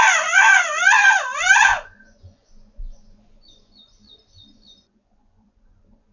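A young woman's high-pitched warbling shriek, its pitch swooping up and down several times, cutting off about two seconds in. After that only faint low thuds and a short row of light ticks.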